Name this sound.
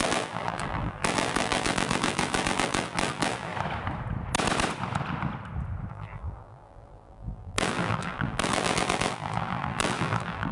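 gunfire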